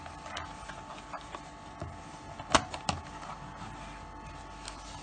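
A plastic compact 35mm camera, a Minolta F10BF, being handled: soft taps and rubbing, then a sharp click about two and a half seconds in and a second click just after, as the back-cover latch is released and the film door swings open.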